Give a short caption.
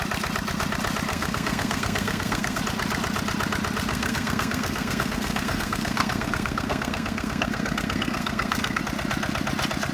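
Single-cylinder Yanmar diesel engine of a Quick G1000 two-wheel hand tractor running steadily under load with a fast, even beat as it pulls a plough through deep, flooded paddy mud.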